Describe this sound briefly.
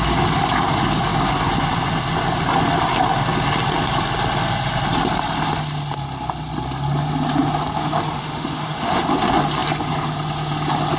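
Lifted 4x4 SUV's engine running steadily at low revs as it crawls down a rocky creek bed, growing louder as it comes closer, with scattered knocks and crunches from rocks under the tyres.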